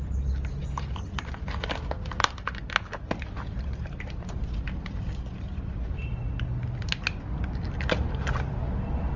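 Handling noise from a leather-gloved hand gripping and shifting a spiny cactus pad on a stone tile floor: scattered clicks, crackles and scrapes, sharpest about two and two and a half seconds in and again near the end, over a steady low background rumble.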